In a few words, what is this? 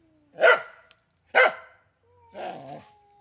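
dog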